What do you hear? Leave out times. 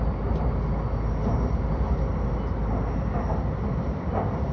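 Hokuriku Shinkansen train running, heard from inside the passenger cabin: a steady low rumble with faint high tones that come and go.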